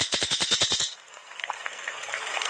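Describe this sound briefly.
Songbird tutor recording.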